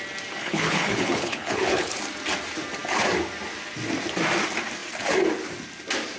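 Scraping and swishing strokes of tools working wet concrete mix, repeating roughly once a second.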